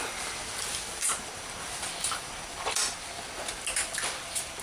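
Cream sauce with shrimp simmering in a frying pan, a steady hiss, with a few sharp clicks and taps of handling, the loudest about two and a half seconds in.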